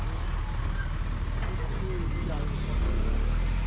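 Vehicle engine idling with a steady low rumble that swells louder near the end, under faint background voices.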